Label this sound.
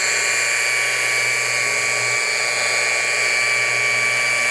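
polisher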